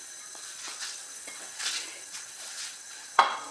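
Silicone spatula scraping grated malanga off a plate into a ceramic bowl in a few soft strokes, then sharp knocks of dishware near the end.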